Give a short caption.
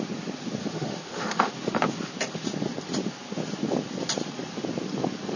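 Scattered sharp metallic clicks and clinks of hand tools and parts being handled on a STIHL MS180 chainsaw under repair, over a steady low rumble of background noise.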